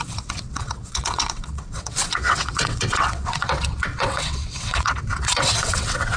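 Light, irregular metallic clicks and rattles of a 14mm spark plug socket and extension being turned by hand, backing a loosened spark plug out of the engine.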